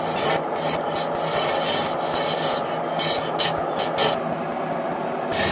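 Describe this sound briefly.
Wood lathe running while a hand-held turning chisel cuts into a spinning wooden baluster blank: a continuous scraping hiss of the tool shaving wood over the steady hum of the lathe.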